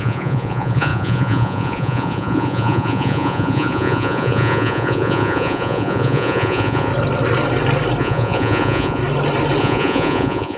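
Water running steadily, then shut off near the end.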